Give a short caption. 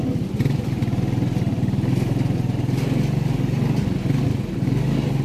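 Small motorcycle engine running steadily under way at an even, unhurried pace over a rough dirt road.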